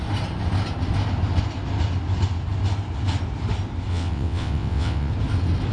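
Double-stack intermodal train's loaded well cars rolling past close by: a steady low rumble of steel wheels on rail, with a run of sharp clicks a few times a second as the wheels pass over the rail.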